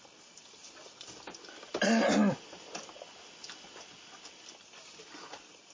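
A man coughs once, a short harsh cough about two seconds in, among faint small clicks from the table.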